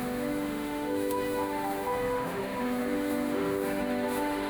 台灣台北市台大醫學院 - in the hospital
In the hospital, Piano Performance, (Sound and Taiwan -Taiwan SoundMap project/SoundMap20121129-2), Binaural recordings, Sony PCM D50 + Soundman OKM II